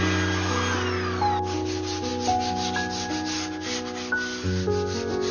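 A Makita cordless trim router's whine gliding down as the motor spins to a stop. Then a sheet of sandpaper is rubbed back and forth by hand along the freshly rounded ebony edge of the board, in quick rasping strokes about three to four a second.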